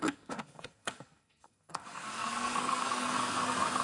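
Food processor lid fitted and clicked into place with a few sharp knocks, then about two seconds in the motor starts and runs steadily, blending boiled instant noodles with starch and spices.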